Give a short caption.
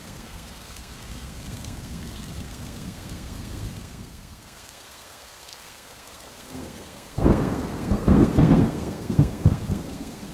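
Heavy rain falling through a thunderstorm.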